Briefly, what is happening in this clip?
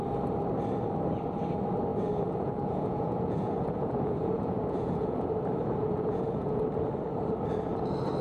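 Steady rush of wind and road noise from a bicycle ride, with a faint hum that slowly wanders in pitch.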